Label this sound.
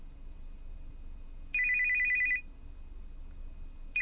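telephone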